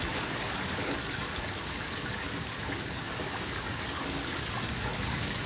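Rain and runoff water trickling along a street gutter into a storm drain, a low, steady wash with faint scattered drips.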